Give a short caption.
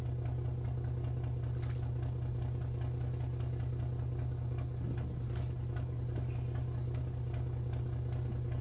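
Boat engine running at a steady idle, a low even hum.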